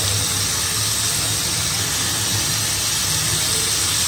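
Chicken tikka kebab skewers sizzling in an oiled grill pan, a steady even hiss as oil is brushed over them.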